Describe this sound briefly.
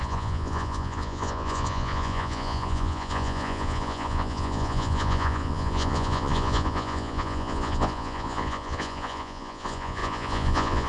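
Mountain bike rolling along a narrow dirt and gravel singletrack: knobby tyres crunching over grit and stones, with frequent small rattles and clicks from the bike and wind on the microphone. The noise swells and dips with the terrain and includes a steady whine.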